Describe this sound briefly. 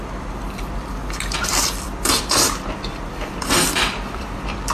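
Close-up mouth sounds of eating whole braised octopus: a scatter of short, wet chewing sounds.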